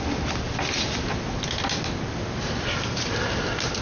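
Light, irregular clicking of a socket ratchet backing out a motorcycle's transmission oil drain bolt.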